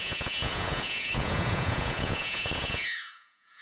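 High-voltage arc from a Fujitsu E155 CRT monitor's flyback transformer, a loud, constant tearing sound like a zip, cutting off about two and a half seconds in.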